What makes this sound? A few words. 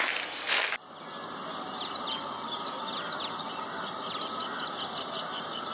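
birds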